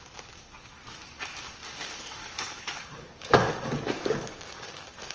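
Plastic packaging rustling and crinkling and a cardboard box being handled, with scattered small clicks of parts being unwrapped. A brief louder burst about two-thirds of the way in has a short voice-like sound in it.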